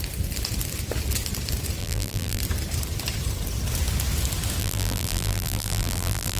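Fire burning through felled, dried brush and logs, crackling with many scattered sharp pops over a low steady rumble.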